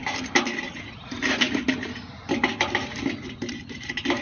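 Charcoal briquettes clinking and clattering as they are picked out and set down one by one, a run of irregular light clicks and knocks.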